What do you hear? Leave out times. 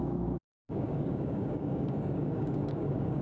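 Steady roar of an airliner's turbine engines heard from inside the cabin, with a steady hum under the noise.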